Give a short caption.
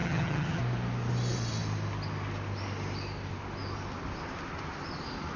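Outdoor background.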